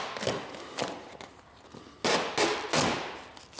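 Gloss vinyl wrap film being pulled back off a car's door panel: a string of sharp crackling snaps as the adhesive lets go and the film crinkles, with short pauses between them.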